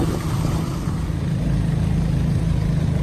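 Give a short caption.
Small motorboat's engine running steadily under way, a constant drone, with water rushing and splashing along the hull and wind noise.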